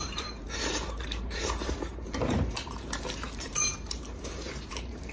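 Stewed lamb leg being torn apart by hand in plastic gloves over an enamel platter, with scattered light clicks and knocks against the dish. A sharper clink with a brief ring comes a little after the middle.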